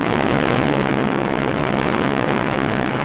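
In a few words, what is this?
wind noise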